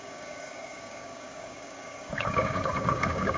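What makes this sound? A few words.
air bubbles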